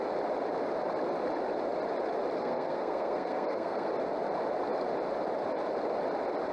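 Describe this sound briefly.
Shallow river water rushing steadily over rocks and running through an aluminium gold-prospecting sluice box set in the current.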